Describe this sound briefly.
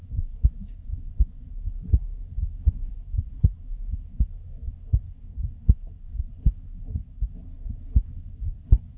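A human heartbeat picked up through the air by a studio microphone about half a foot from the chest: a steady, even rhythm of dull low thumps over a faint low hum.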